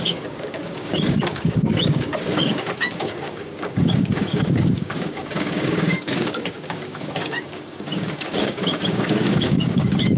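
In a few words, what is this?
bullfinch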